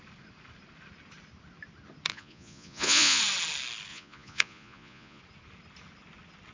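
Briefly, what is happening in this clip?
A cast with a fishing rod and reel: a small click.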